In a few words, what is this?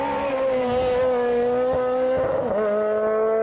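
rally car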